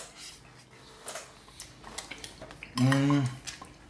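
Metal forks and knives clicking and scraping on plates, short taps scattered throughout. About three seconds in, a man gives a short hummed "mm", the loudest sound.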